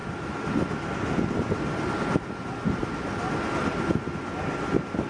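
Wind buffeting the microphone on a ship's deck, over a steady machinery hum with a thin constant whine.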